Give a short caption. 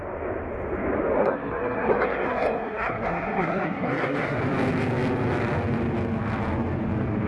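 Sukhoi Su-30 fighter jet's twin engines roaring continuously during a flying display.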